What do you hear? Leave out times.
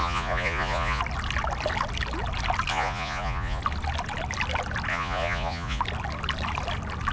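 Creek water trickling and babbling steadily.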